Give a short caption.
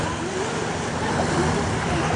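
Small waves lapping and washing on a sandy beach shore, a steady wash of water noise with a low hum underneath.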